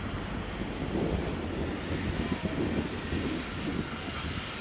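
Three-cylinder LMS Jubilee-class steam locomotive 45690 Leander moving slowly with a coach, a steady low rumble and hiss with steam escaping at the cylinders. It grows louder and rougher from about a second in for a few seconds, then eases slightly.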